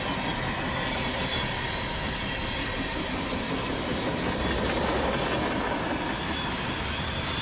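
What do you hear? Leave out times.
Freight cars of a mostly empty manifest train rolling past close by: tank cars, a centerbeam flatcar and boxcars on steel wheels.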